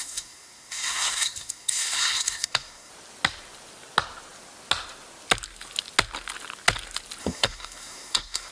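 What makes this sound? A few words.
chopping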